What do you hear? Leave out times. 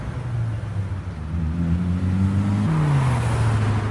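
Motor vehicles passing one after another, each swelling up and fading with a pitch that bends as it goes by.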